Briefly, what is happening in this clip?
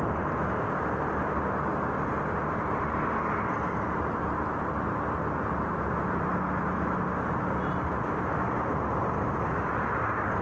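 Motor scooter riding along a street: steady engine and road noise with no sudden events.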